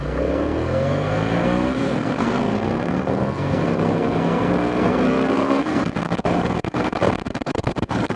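Ducati Monster 620's air-cooled V-twin accelerating hard from a standstill. Its pitch climbs and drops back with each upshift. In the last few seconds wind buffets the microphone.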